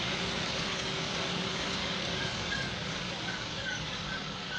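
Steady engine and road noise of a car driving along a paved road, heard from inside the cabin: an even hum and rush with no sudden events.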